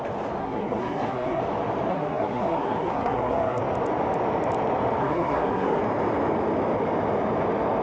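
MTR Island Line M-Train electric multiple unit passing through an underground station at speed without stopping, heard through platform screen doors: a steady rushing rumble of wheels and running gear that grows slowly louder.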